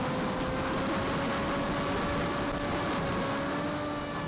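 An FPV quadcopter's electric motors and propellers whine steadily under a heavy rush of air noise, heard from its onboard camera. The pitch rises slightly near the end.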